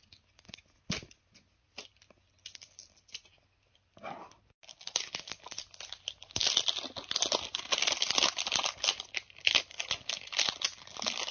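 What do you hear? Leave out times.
Fingernails picking at and tearing the seal of a cylindrical cardboard perfume case, with scattered taps, scrapes and short rustles.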